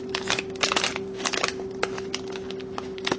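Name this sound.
plastic bag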